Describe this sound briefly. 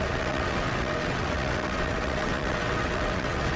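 Passenger train running at speed, heard from inside the carriage: a steady rumble of the wheels on the rails with a constant hum over it.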